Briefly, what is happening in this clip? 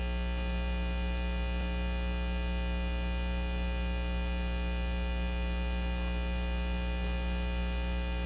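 Steady electrical mains hum, a low drone with many overtones that does not change.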